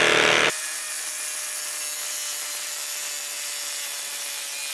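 Flex 24V brushless impact driver hammering as it drives a long lag screw into a wooden stump, struggling to sink it. The loud hammering drops off sharply under a second in, leaving a quieter steady hiss.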